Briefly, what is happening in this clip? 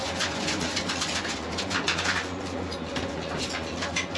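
Pontiac Firebird's supercharged engine running at a low, steady idle, heard from inside the cabin as the car rolls slowly.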